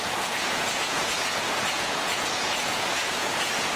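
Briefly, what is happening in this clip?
Loud, steady packaging-line machinery noise: robots and conveyors running.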